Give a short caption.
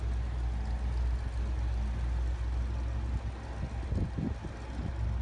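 Engine of a 1981 Chevrolet 6500 feed truck running steadily at idle while the truck's hydraulic unloading auger boom is swung up and back down.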